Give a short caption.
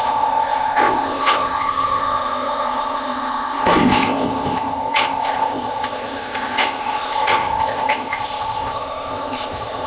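Hydraulic crane working a grab through lucerne bales: a steady multi-tone machine whine that shifts a little as the arm moves, with a few sharp knocks.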